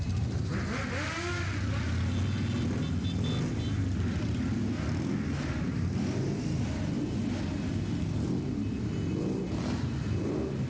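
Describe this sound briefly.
A procession of motorcycles and scooters riding slowly past, many engines running at once without a break.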